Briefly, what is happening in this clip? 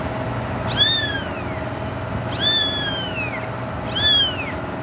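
Kittens mewing.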